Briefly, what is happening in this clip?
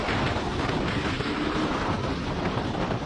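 Heavy wind buffeting the microphone of a police motorcycle riding at speed, with its engine running underneath.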